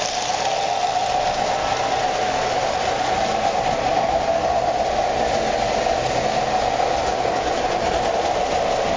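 Lionel O-gauge model diesel locomotive running on Super O three-rail track, giving a steady motor whine over the rumble of its wheels on the rails.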